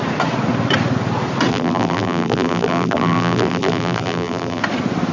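Metal spatula clicking and scraping against a large steel wok as fried noodles are stir-fried, in irregular knocks a few times a second over a low steady hum.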